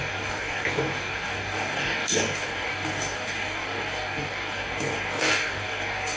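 Kitchen prep handling sounds: a few scattered clicks and clinks of a knife, glass bowl and plastic cutting board. The loudest is a sharp, ringing clink about five seconds in, with a smaller one a little over one and a half seconds in.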